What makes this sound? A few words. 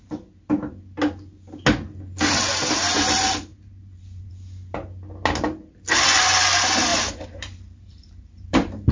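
cordless drill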